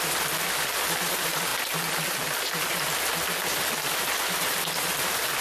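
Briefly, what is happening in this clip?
Steady rain noise with faint scattered drip ticks.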